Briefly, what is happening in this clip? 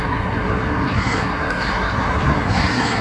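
Crows cawing, several short harsh calls, over a steady outdoor background noise.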